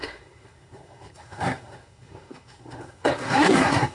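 Knife slicing through the packing tape on a cardboard box: faint scrapes, then a louder scraping cut lasting about a second near the end.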